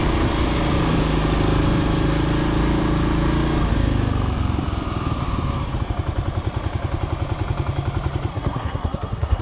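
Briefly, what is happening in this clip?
Kawasaki KLX300's single-cylinder four-stroke engine running as the bike is ridden.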